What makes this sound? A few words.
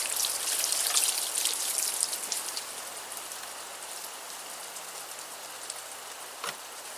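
pouring water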